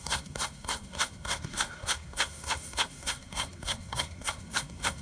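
Quick, even rubbing strokes, about five a second, from hand work on the freshly greased bearing of a Drake T4XC PTO assembly.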